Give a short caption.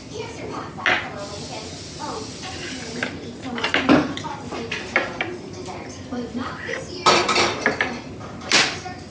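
Dominoes clicking one at a time as they are stood on a wooden tabletop.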